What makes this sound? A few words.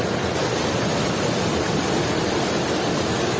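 stream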